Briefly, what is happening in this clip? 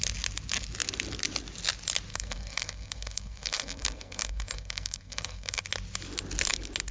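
A small piece of cracked, broken glass being handled and flexed between the fingers, giving dense, irregular sharp crackles and clicks with short pauses.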